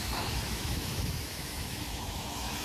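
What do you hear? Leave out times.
Vehicle driving on a wet road: steady road noise, a low rumble under a constant tyre hiss.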